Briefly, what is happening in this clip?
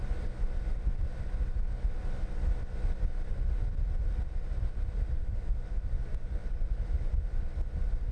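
Hitachi air-conditioner outdoor unit running: a steady mechanical hum made of several constant tones over a heavy low rumble.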